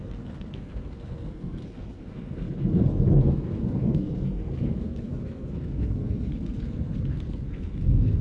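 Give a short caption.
Steady rain falling.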